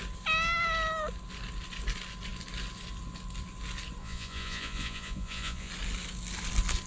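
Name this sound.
cat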